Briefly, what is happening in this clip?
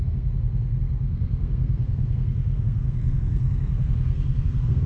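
Polaris 800 side-by-side's twin-cylinder engine running as the vehicle drives slowly along a rough dirt trail, a steady low rumble.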